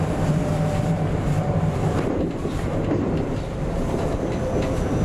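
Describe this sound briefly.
JR West 521 series electric train braking into a station and slowing to a stop.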